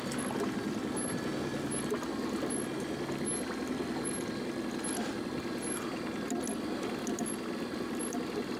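Small outboard motor idling in neutral, a steady low hum with wind and water noise, and faint light ticks about twice a second.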